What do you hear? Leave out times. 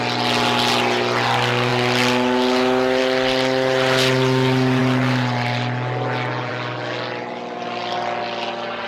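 Extra 330 aerobatic plane's piston engine and propeller in flight overhead.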